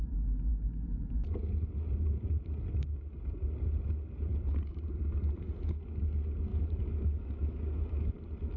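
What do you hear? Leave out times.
Wind buffeting and road rumble on the microphone of a bicycle-mounted camera while riding.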